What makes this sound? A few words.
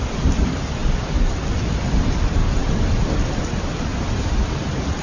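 rumble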